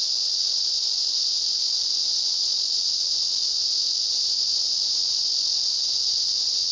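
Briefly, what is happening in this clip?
Steady chorus of summer insects, a continuous shrill buzz.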